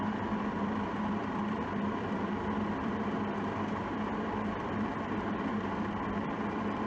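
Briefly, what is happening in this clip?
WMW Heckert FQW 400 T NC universal milling machine running under power: a steady mechanical hum with a constant high whine.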